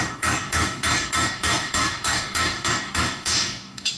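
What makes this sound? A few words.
hammer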